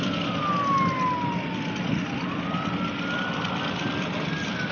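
A siren wailing, its pitch sliding slowly down and back up about every four and a half seconds, over the steady low drone of the Corsair's radial engine as it rolls out for takeoff.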